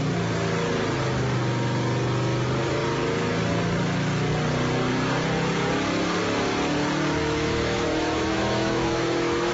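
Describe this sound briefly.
Ford 408 Windsor stroker V8 (351W-based, FiTech throttle-body EFI) on an engine dyno.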